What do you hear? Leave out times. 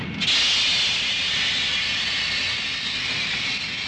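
Steam locomotive running: a low rumble with scattered clicks.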